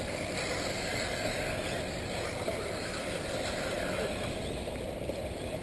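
Electric 1/8-scale RC off-road buggies running on the track, a steady whine under low wind buffeting on the microphone.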